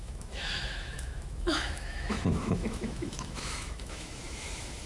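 Soft, breathy laughter: an exhaled breath, then a few short chuckles about two seconds in.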